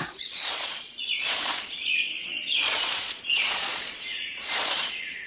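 Jungle ambience: insects buzzing in even pulses about every two-thirds of a second, with short bird chirps between them.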